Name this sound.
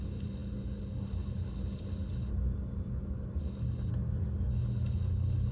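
folding knife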